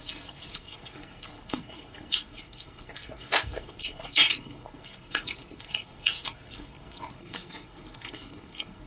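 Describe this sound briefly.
Two people eating pounded yam with okra soup by hand: soft chewing with sharp clicks and smacks at irregular intervals.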